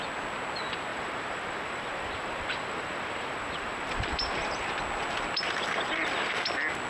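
Ducks quacking, a run of short harsh calls in quick succession from about halfway through, heard faintly over a steady background hiss.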